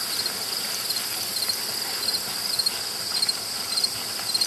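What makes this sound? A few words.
insects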